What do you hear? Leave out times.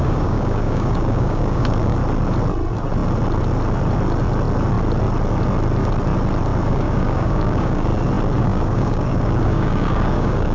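Steady low engine hum and cabin noise picked up by a dashcam in a stopped car.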